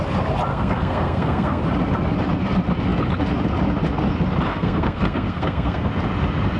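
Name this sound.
steam train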